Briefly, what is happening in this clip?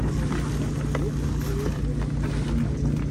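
Steady low outdoor rumble with a constant low hum, and faint distant voices.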